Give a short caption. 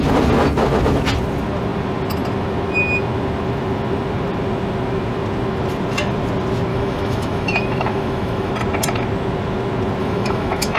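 Scattered light clinks and taps over a steady faint hum.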